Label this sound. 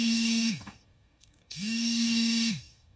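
electric motor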